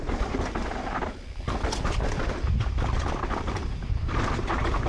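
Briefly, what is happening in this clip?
Wind buffeting the camera's microphone during a fast mountain-bike descent, with tyre noise on packed dirt and knocks and rattles from the bike over jumps and berms.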